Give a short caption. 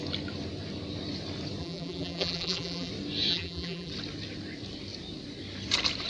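A hand splashing and patting shallow muddy water around a plastic bottle trap.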